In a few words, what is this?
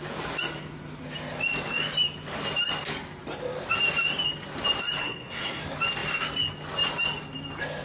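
cable machine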